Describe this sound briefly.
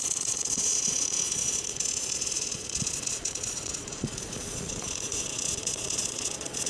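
Electrical arcing in a double-pole circuit breaker carrying about 18 amps: a steady hiss with irregular crackles and ticks. The wire at its terminal has its insulation burned off; the electrician thinks the arcing is inside the breaker but says it could be at the terminal connection, most commonly a loose, under-tightened screw.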